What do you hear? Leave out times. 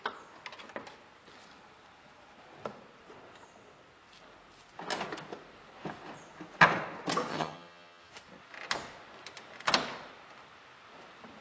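Irregular clicks, knocks and clunks of parts and tools being handled in a car's engine bay, including the plastic-tanked radiator being unclipped and lifted out.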